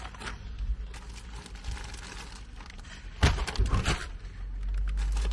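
Groceries being handled and loaded from a shopping cart into a car: plastic-wrapped bread bags rustling, with a few knocks as items are set down, the loudest about three seconds in. A low steady rumble grows near the end.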